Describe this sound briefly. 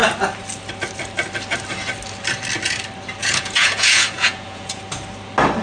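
Serrated bread knife and carving fork scraping and clinking against a stainless-steel platter as cooked pork is sliced, in irregular strokes, two of them with a short metallic ring.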